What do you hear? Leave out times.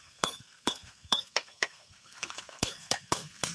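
Hammer blows on a red-hot leaf-spring steel cleaver blade lying on a steel block anvil.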